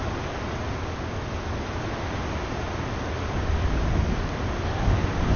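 Torrential rain falling, a steady noise with a heavy low end that grows somewhat louder near the end.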